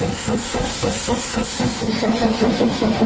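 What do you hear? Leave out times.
Double Fairlie steam locomotive David Lloyd George under steam.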